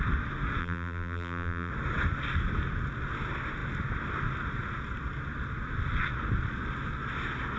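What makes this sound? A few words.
fire hose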